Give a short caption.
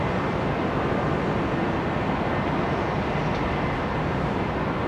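Airbus A320's IAE V2500 jet engines running steadily on approach and landing, a dense roar with a faint high whine.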